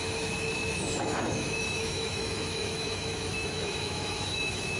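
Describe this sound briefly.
A five-extruder cast stretch film line running: a steady machinery drone with a few held tones from its motors and winder.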